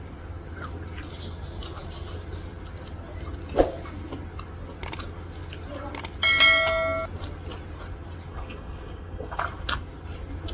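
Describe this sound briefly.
Close-up wet chewing and mouth sounds of someone eating soft rice and curried vegetables by hand: many small smacks and clicks over a steady low hum.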